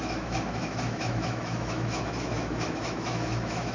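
Steady low hum and hiss of room noise, with faint rubbing from the phone being handled.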